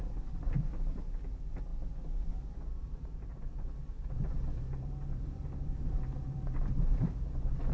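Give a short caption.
Inside the cabin of a Hyundai Terracan, its 3.5-litre V6 running at low speed with a deep, steady rumble from engine and tyres on a rough snowy dirt track. Occasional knocks and rattles.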